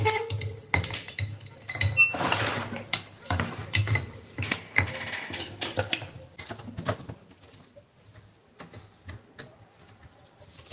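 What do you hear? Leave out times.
Clicks, clinks and rattles of hand work on an insect zapper: its metal wire electrode grid, plastic housing and a fluorescent UV tube being handled while a small screwdriver works at the tube terminals.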